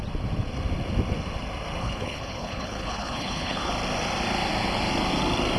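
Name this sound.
golf cart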